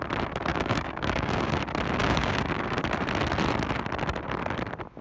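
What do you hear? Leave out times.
Road and traffic noise from a moving car, with heavy wind buffeting on the microphone.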